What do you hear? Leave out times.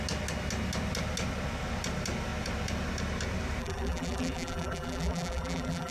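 Steady low machinery hum from the waterjet cooling installation.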